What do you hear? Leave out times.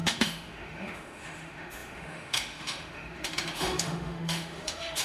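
Steel flat bars of a cross-arm frame clanking and clinking against a coil of steel strip as they are set on it by hand: a series of separate metal knocks.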